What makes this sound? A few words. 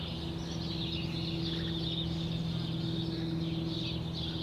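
propeller plane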